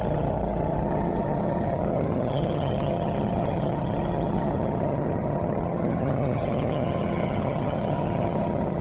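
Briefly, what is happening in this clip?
Biz Karts Evo3 200cc petrol go-kart engine running hard through a lap.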